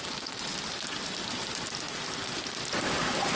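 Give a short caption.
Meat sizzling on a camping grill.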